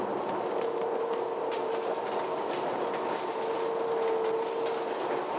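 Printing machinery running: a steady mechanical clatter of many small clicks over a constant hum.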